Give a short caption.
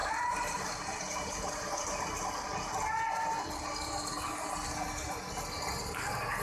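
Heavy-duty lathe turning a large steel cylinder with two tools cutting at once.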